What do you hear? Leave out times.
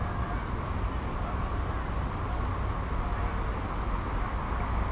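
Outdoor ambience: a steady low rumble and hiss.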